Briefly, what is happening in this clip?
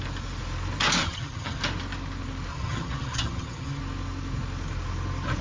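Diesel engine of a backhoe loader running steadily, with sharp crashes and clatters of brick and masonry as its bucket knocks down a wall.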